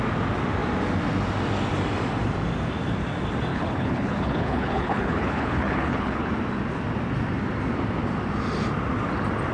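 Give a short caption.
Steady noise of an Airbus A319 jet airliner's engines on final approach, heard from a distance, swelling and easing gently a few times.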